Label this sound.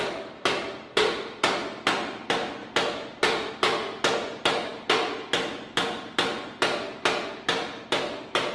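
hammer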